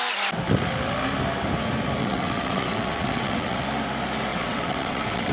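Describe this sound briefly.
Diesel engine of a JCB 3DX backhoe loader running steadily under load, with a few brief louder surges of revving.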